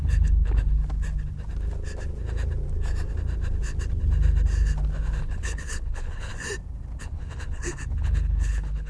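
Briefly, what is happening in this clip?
A frightened woman panting hard and fast, with keys jangling in her hand.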